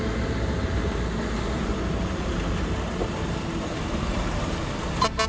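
Diesel semi truck's engine rumbling as it pulls slowly off the site. About a second before the end, its air horn sounds in a few quick toots.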